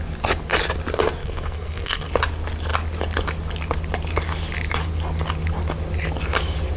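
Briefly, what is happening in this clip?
Cooked chicken from a chicken mansaf being torn apart by hand: wet, sticky tearing of meat and skin with scattered sharp clicks and snaps.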